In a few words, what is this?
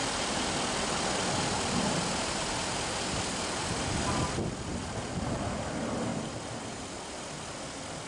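jet airliner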